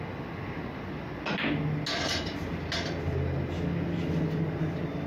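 Snooker cue tip striking the cue ball about a second in, then sharp clicks of snooker balls hitting each other or the cushions twice more within the next second and a half, over a steady low hum.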